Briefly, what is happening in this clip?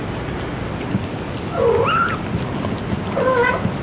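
Young Maine Coon kittens mewing: three short, high mews.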